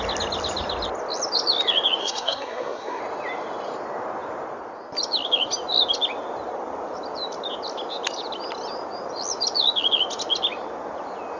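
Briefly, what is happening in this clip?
Several wild birds calling and singing over a steady background rush.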